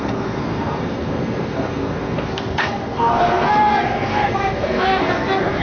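A single sharp crack of a softball bat hitting a slowpitch softball about two and a half seconds in, followed by players and spectators shouting.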